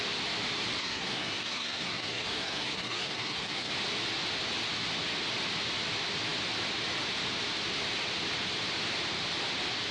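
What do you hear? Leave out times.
Y81-series hydraulic metal baler running, its motor and hydraulic pump making a steady, loud hiss with a faint hum underneath.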